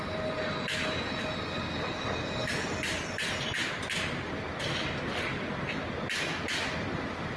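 A train running slowly through the station: a steady rumble with sharp clacks of its wheels over rail joints, several coming in quick pairs.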